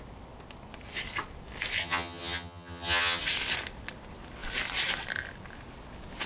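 Scattered short scraping and rustling noises, several of them a second or so apart, from gloved hands and tools working at the bolts of the front suspension's spring plate as they are loosened.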